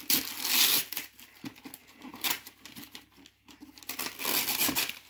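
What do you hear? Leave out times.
Wrapping paper being torn and crumpled in several irregular bursts as a present is unwrapped.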